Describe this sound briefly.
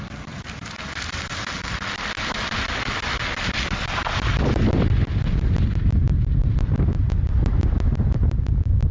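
Wind buffeting the microphone of a camera held outside a moving pickup truck.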